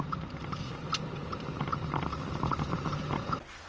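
Vehicle engine and road noise picked up on the move: a steady low drone with scattered clicks and knocks. It cuts off suddenly about three and a half seconds in.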